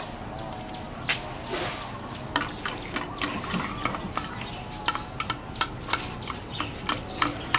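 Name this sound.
spoon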